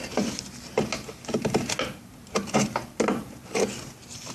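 Screwdriver tip clicking and scraping against a rusted spring clip on the outboard's front-panel mounting tab as the clip is pried and pushed off, in a series of irregular sharp clicks.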